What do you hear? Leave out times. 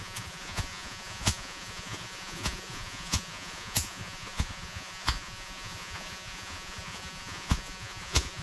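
Long-handled garden hoe chopping into weedy soil.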